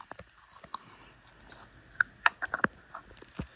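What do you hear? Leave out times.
Close handling noise: crackly rubbing and sharp clicks as a plush toy and fingers brush against the microphone.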